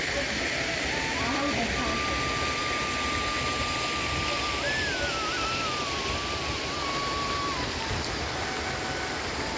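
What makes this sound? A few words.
stream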